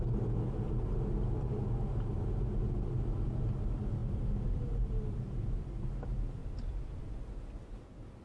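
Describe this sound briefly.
Road and tyre noise of a Tesla electric car heard inside the cabin, cruising steadily.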